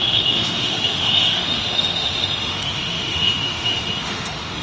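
Outdoor city ambience: a steady high buzz that wavers in level, over a low rumble of distant traffic.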